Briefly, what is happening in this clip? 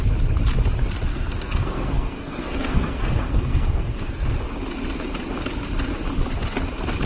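Mountain bike riding down a dirt singletrack: a steady rumble of tyres on dirt and wind on the microphone, with many small rattles and clicks from the bike over rough ground.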